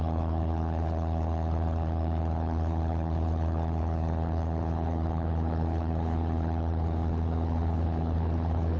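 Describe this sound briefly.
Cessna 172's piston engine and propeller running, heard from a camera on the wing.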